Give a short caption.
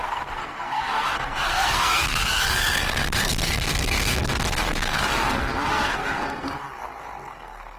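Electric drive of a 1/7 Arrma Limitless RC speed-run car, motor mounted mid-chassis, heard from a camera on the car: a whine that rises and falls in pitch as it accelerates and slows, over a steady rush of tyre and wind noise.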